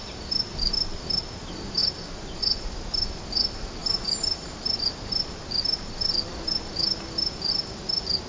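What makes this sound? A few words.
cricket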